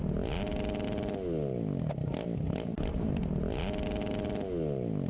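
Motorcycle engine revving twice. Each time the pitch climbs quickly, holds for about a second, then falls away, and the second rev is a near-exact repeat of the first.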